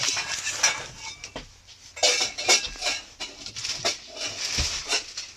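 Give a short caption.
Knocks, clicks and light rattles of a campervan's bench-seat cushions and under-seat storage lid being lifted and handled.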